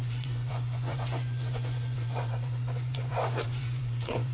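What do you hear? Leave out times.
Graphite pencil lead scratching on paper in short, quick sketching strokes.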